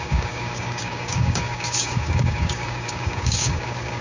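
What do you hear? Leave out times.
Close-up eating sounds: noodles being chewed with the mouth full, with a metal fork clicking and scraping against an aluminium tray a few times.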